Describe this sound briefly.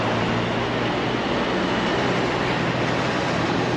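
Steady construction-site and street traffic noise: a constant rumble with a low machine hum beneath it, and a few faint short high squeaks late on.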